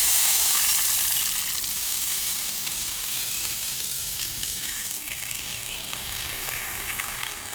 Sound effects > Objects / House appliances
Outdoor hose on high pressure then slowly turn off.
hose, pressue, off